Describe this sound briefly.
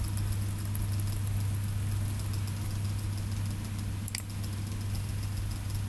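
Steady low electrical hum with hiss from the recording setup, broken by two sharp mouse clicks.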